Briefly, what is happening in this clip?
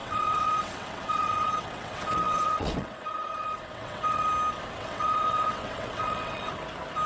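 Volvo semi-tractor's diesel engine running while it backs under a trailer.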